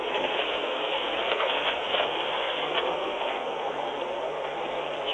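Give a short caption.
Steady outdoor background noise, an even hiss, with a few brief faint high chirps.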